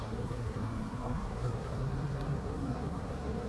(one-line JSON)
{"date": "2011-07-12 16:53:00", "description": "Florac, Bees & Radio on a balcony.\nAfter the 15 km walk.", "latitude": "44.33", "longitude": "3.59", "altitude": "550", "timezone": "Europe/Paris"}